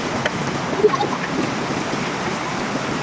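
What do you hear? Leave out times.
Steady rush of a shallow, fast mountain river running over rocks and rapids.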